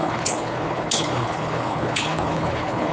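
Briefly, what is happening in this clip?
Eating a burrito: chewing and mouth sounds, with scattered sharp clicks of a fork against a foam takeout container.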